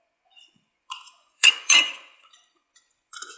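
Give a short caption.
Spoon and fork clinking and scraping against a plate of rice and a soup bowl during eating.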